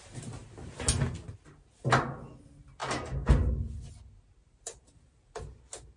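Several knocks and clunks of things being handled and shut, the loudest a little under three and a half seconds in. Then a few light clicks as a knob on a white appliance is turned.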